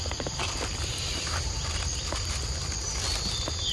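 Footsteps on a dry, leaf-strewn dirt path, a few irregular steps, over a steady high drone of insects and a low rumble. A short high falling chirp sounds near the end.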